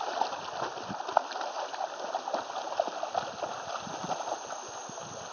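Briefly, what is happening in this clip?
Shallow river running over stones, with a golden retriever splashing as it wades through the current.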